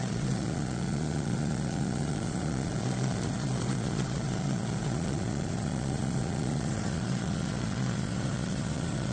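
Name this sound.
tractor engine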